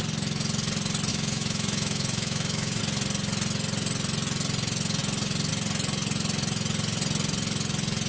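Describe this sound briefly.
Engine of a motorized outrigger boat (bangka) running at a steady speed, a low unbroken drone with no change in pitch.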